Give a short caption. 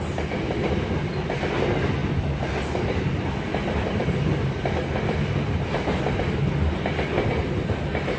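Freight train of SSR hopper wagons passing close by, a steady rumble of wheels on rails. Brief high-pitched wheel squeaks come now and then.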